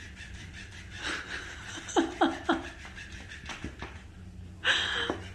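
A person laughing: three quick, loud 'ha's falling in pitch about one and a half seconds in, then a breathy laugh near the end.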